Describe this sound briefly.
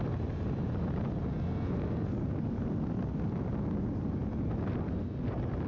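Heavy wind noise on the microphone over a sport motorcycle engine running steadily at highway speed.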